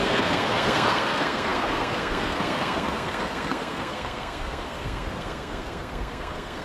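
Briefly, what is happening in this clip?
Sea surf washing in as a steady rushing wash.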